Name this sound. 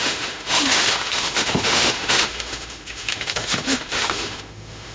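packing paper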